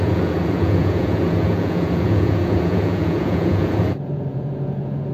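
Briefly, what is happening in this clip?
Steady mechanical hum and whirr with a low drone underneath.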